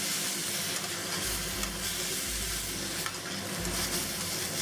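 Broccoli florets sizzling in a hot oiled pan while being tossed with tongs, with a few sharp clicks of the tongs against the pan.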